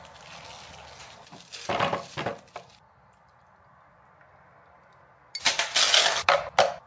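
Frozen papaya chunks knocking into a plastic blender jar, then, after a quiet stretch, a quick run of clicks and clunks as ice cubes are cracked out of a plastic tray and dropped into the jar.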